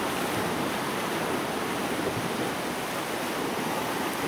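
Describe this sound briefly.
Sea surf surging into a narrow inlet and breaking against volcanic rock, a steady rush of churning water.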